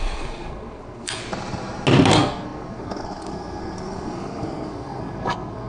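A few sharp clicks and one heavier double knock about two seconds in, over a low, steady room hum.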